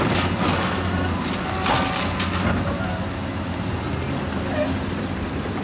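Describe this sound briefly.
Heavy construction machinery's diesel engine running steadily.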